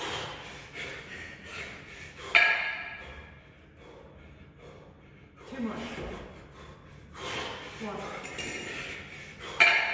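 Hard breathing and forceful exhales during double kettlebell long cycle with two 28 kg kettlebells, late in a ten-minute set. About two and a half seconds in, the two kettlebells knock together in a sharp metallic clank that rings briefly; this is the loudest sound.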